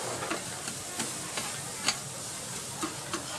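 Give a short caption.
Noodles and vegetables sizzling on a flat steel griddle, with two metal spatulas scraping and clacking against the plate in an irregular rhythm as they toss the noodles.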